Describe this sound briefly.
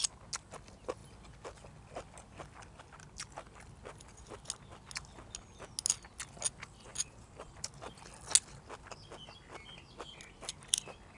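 Metal spoon prying open blanched blood cockle shells and scraping against them: many small sharp clicks and scrapes of shell and spoon, a few of them much louder, with chewing in between.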